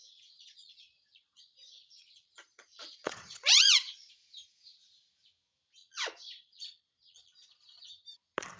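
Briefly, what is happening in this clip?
Indian ringneck parakeet vocalising.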